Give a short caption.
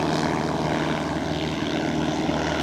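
Light tow plane's propeller engine running low.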